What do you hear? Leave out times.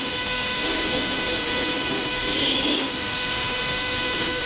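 Steady electrical hum with a thin high whine over a faint hiss: interference picked up by the recording gear.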